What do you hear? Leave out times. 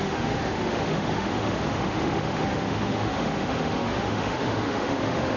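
Electric pedestal fan running at speed with a large propeller spinner held in its airflow: a steady, loud rush of air with a faint low hum.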